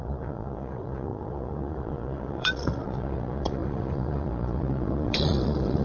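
Metal softball bat striking a ball with a sharp, ringing ping about two and a half seconds in, followed by two lighter clicks, then another sharp crack near the end, over a low steady rumble.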